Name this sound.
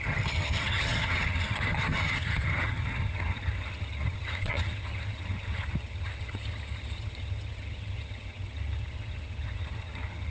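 water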